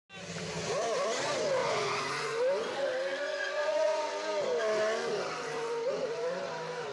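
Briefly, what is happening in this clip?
Formula 1 cars' turbo V6 engines revving up and down during donuts, the pitch rising and falling with the throttle over the hiss and squeal of spinning rear tyres.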